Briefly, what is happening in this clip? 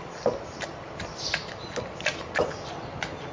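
Wooden pestle pounding boiled green Thai round eggplants in an earthenware mortar, a sharp knock with each stroke.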